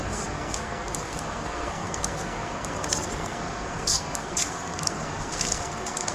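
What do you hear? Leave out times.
Electric fan running steadily: an even rushing noise with a faint constant hum. Light clicks and rustles of things being handled come and go over it.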